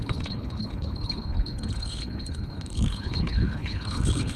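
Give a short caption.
Spinning reel cranked in uneven spells under the load of a large hooked fish, its gears whirring, over a steady low rumble.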